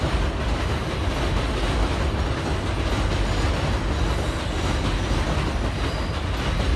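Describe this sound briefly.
New York City subway Q train running along an elevated track.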